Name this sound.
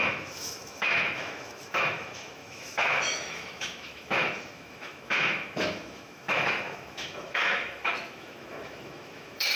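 metal clank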